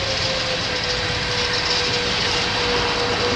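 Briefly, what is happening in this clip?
Freight train of covered hopper cars rolling slowly past, with a steady rumble, occasional faint clicks, and wind rumbling on the microphone.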